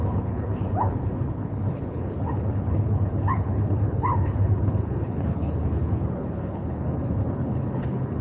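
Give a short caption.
Steady wind rumble on the microphone.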